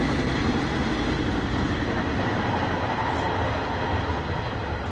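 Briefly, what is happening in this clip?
A train passing by.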